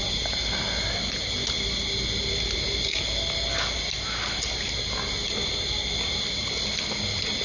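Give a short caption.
Steady high chorus of night insects, with scattered sharp clicks and smacks from people eating grilled duck by hand.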